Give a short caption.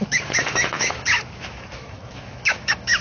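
Rapid kissing sounds made with the lips to call puppies.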